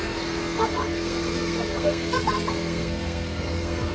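A steady low mechanical hum with a constant tone running through it.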